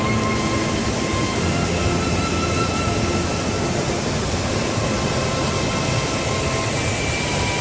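Mountain river rushing and splashing over rocks and small cascades: a steady, even rush of water.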